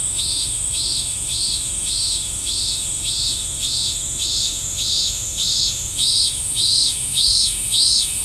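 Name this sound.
cicada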